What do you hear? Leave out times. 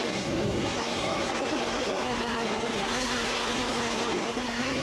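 Freight train cars rolling by with a clickety-clack of wheels over rail joints.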